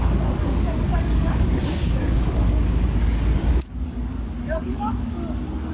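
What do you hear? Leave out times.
Busy city street ambience: a steady low rumble of road traffic with indistinct voices mixed in.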